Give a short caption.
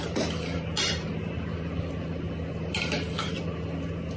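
Metal spoon and glass dishes clinking and tapping, with light scattered taps.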